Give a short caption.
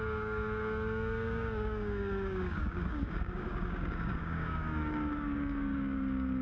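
750cc superbike engine heard from onboard at racing speed, revving up through the gears with quick upshifts.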